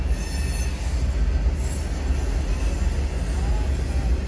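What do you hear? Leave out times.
Freight train of enclosed autorack cars rolling past, heard from inside a car: a steady low rumble.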